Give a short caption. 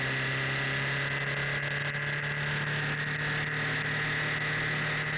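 Suzuki Hayabusa's inline-four engine running steadily at cruising speed in the rain.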